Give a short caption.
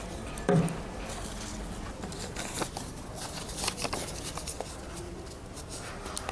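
Paper craft pieces being handled and pressed down close to the microphone.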